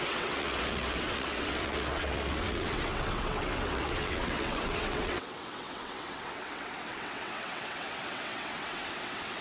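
Steady rush of a waterfall with wind buffeting the microphone as a deep rumble. A little over halfway through it cuts off abruptly to a quieter, steady rush of water without the wind.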